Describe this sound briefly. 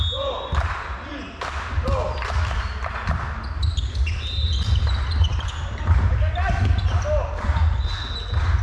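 Indoor volleyball in a large, echoing sports hall.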